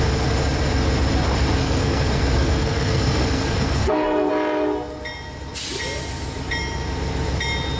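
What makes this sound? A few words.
diesel locomotive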